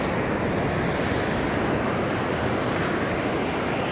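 Ocean surf breaking and washing up on the beach, a steady rushing noise, with wind buffeting the microphone.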